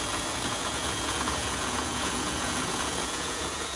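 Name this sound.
chainsaw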